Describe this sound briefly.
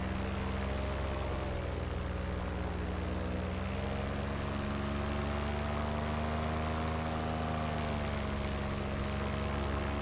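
Paramotor's two-stroke engine and propeller running steadily in flight, its pitch drifting slightly up and down.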